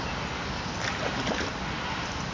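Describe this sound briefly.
Water sloshing and splashing in a few short bursts as a landed carp is slipped back into the lake, over the steady low drone of a machine running in the background.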